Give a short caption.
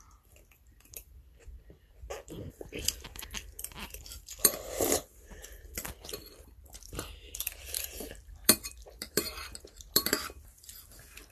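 Close-up eating sounds: a metal spoon clinking and scraping irregularly against a bowl of mapo tofu, mixed with wet chewing.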